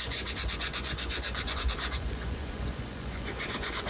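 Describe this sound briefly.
Colored pencil shading on sketchbook paper: faint, rapid back-and-forth strokes of lead scratching the page.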